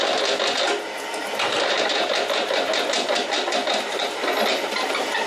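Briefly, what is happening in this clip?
Pillar drill with a 22 mm bit cutting into a metal workpiece.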